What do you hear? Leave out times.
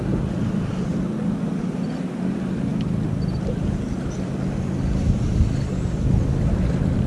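A steady low motor hum with wind rumbling on the microphone.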